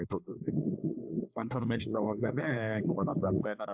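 Speech: a voice talking, its words unclear.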